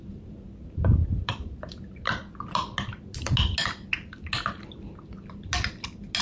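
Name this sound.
spoon stirring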